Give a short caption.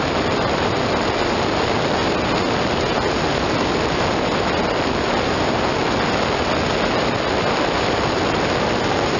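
Steady rush of wind and tyre spray on a wet highway at speed, picked up by an action camera's microphone mounted low on the vehicle; an even roar with no engine note standing out.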